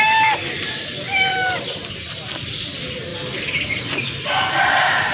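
Cat meowing: a loud meow at the start, a shorter one falling in pitch about a second in, then a longer, rougher meow near the end.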